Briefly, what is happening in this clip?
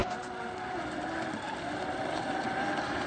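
Two Fine Design Marine Snack Attack fast electric RC catamarans running at speed on 12S power.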